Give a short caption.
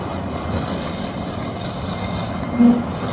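Motor grader scraping ice off the road with its steel blade.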